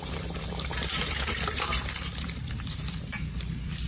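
Meat curry being poured and ladled from the cooking pot into a stainless steel bowl: wet slopping and pouring, with a few sharp clicks.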